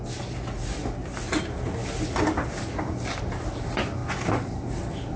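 A few scattered light knocks as a small child punches a free-standing punching ball on its pole stand, over a faint steady hum.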